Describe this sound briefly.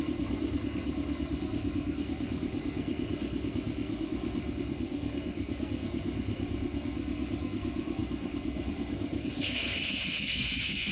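A stationary Meitetsu electric train running its onboard equipment, a steady rapid mechanical chugging.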